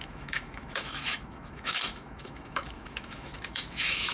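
Small sharp clicks and a rustle from handling a false-eyelash pack and its plastic tray: about half a dozen clicks, the loudest about two seconds in, and a brief rustle near the end.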